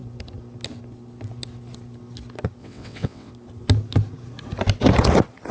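Handling noise from a phone camera held in the hand: light taps and clicks of fingers on the phone over a low steady hum, then louder rubbing and rustling from about three and a half seconds in as it is moved and re-aimed.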